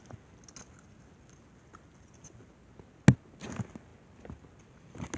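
The shell of a hollow chocolate Easter egg snapping once as it is bitten, a single sharp crack about midway, followed by a few faint soft sounds.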